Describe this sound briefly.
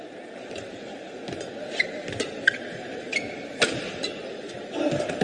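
Badminton rally.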